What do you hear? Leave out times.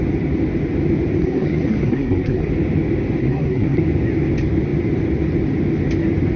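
Cabin noise of a Boeing 737 MAX 9 taxiing, heard from inside the cabin: its CFM LEAP-1B engines at low taxi power as a steady rumble with a low hum. A few faint clicks come through now and then.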